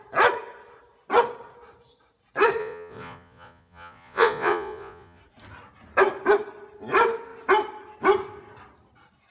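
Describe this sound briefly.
A large short-haired dog barking loudly, in quick runs of several barks with short pauses between runs.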